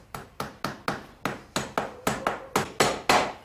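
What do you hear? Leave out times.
Farrier's hammer.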